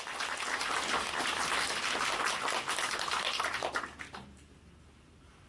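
Audience applauding, a dense patter of clapping that dies away about four and a half seconds in, leaving a faint low room hum.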